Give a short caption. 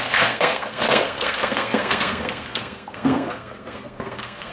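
Gift wrapping paper being torn and crinkled as a present is unwrapped, in a series of short rips and rustles.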